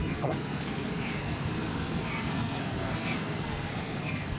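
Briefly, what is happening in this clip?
Japanese audible pedestrian crossing signal chirping.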